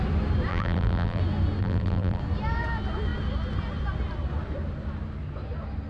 at takasaki public open air swimming pool in the summer afternoon. pool atmosphere interrupted by the houtly end of pool break anouncement and whistles by the life guards
international city scapes - social ambiences and topographic field recordings
21 July